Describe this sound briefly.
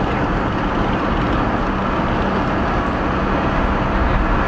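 Steady hum of idling vehicle engines under indistinct voices of rescuers talking, with a few faint clicks and knocks of equipment later on.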